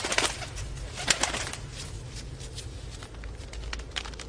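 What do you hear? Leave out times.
Cooing, gurgling calls of a rat-like mutant monster over a steady low rumble.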